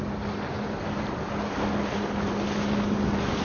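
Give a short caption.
Twin outboard motors on a Nimbus T11 running at speed, a steady engine drone with spray from the hull and wind on the microphone.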